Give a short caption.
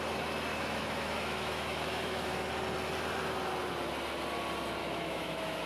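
Massey Ferguson 375 tractor's four-cylinder diesel engine running steadily under heavy load as it pulls a loaded sugarcane trolley.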